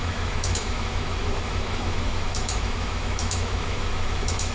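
Computer mouse clicking four times, spaced roughly a second apart; each click is a quick double tick.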